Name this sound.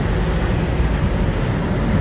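car engine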